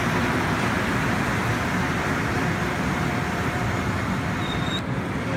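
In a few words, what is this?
subway train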